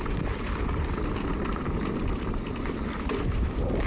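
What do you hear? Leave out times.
Mountain bike tyres rolling fast over a dirt and leaf-litter trail, with scattered clicks and rattles from the bike, under heavy wind noise on the microphone.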